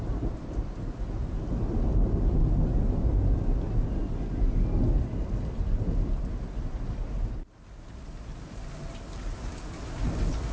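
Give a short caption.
Steady rain with thunder rumbling low several times.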